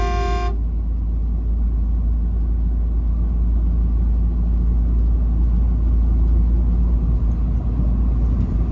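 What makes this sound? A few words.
truck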